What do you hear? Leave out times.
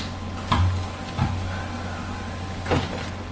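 Two kittens scuffling on a wire-mesh shelf cart: several short knocks and light rattles at irregular intervals, over a steady low hum.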